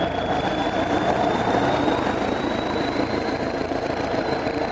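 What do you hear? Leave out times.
Northern Ireland Railways Class 450 diesel-electric multiple unit pulling away, its diesel engine running steadily under power. A thin high whine rises slightly in pitch over it.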